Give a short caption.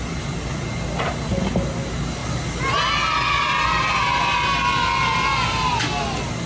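Steady low mechanical hum with a few faint clicks of a knife working through a tuna head.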